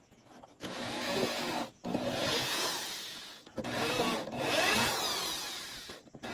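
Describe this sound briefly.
Cordless drills boring pilot holes into pine slats, in repeated bursts.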